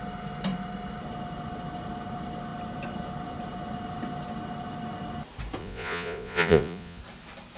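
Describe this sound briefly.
De'Longhi countertop oven running while baking, a steady hum with a few faint ticks.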